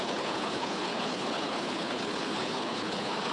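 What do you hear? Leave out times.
Rocket engine firing on a static test stand: a steady, unbroken roar of noise with no change in level.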